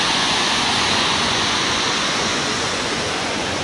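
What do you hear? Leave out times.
Steady rush of a waterfall heard close by, an even wash of falling-water noise.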